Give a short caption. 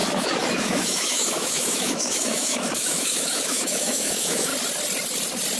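Wooden hand float rubbed over fresh sand-cement wall plaster: a steady rasping scrape.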